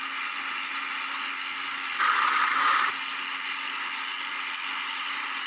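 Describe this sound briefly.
Steady mechanical whine of a toy excavator's motor.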